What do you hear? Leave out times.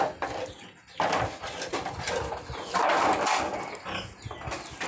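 A litter of piglets eating wet mash from shallow metal dishes: irregular chewing, slurping and animal noises.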